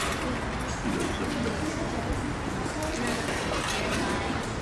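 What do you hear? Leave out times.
Outdoor lull before a band piece: a low murmur of voices with birds calling, and a few light clicks and knocks as players shift chairs and stands into place.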